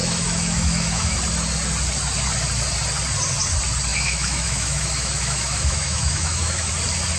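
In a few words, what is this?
bee-eater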